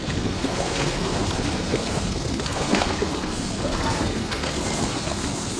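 Fast river water rushing over rocks, with scattered splashes through it.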